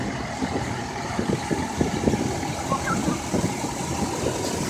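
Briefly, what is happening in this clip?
Several pickup truck engines idling together, a steady mixed rumble.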